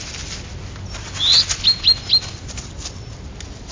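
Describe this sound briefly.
Dry fallen leaves rustling as a Eurasian red squirrel digs and forages in the leaf litter. Short high bird chirps come over it.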